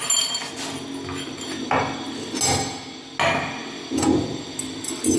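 Chrome toothbrush-holder fittings and tools knocking and clinking against a ceramic basin counter and tiles as they are handled: about five sharp knocks, some with a brief metallic ring.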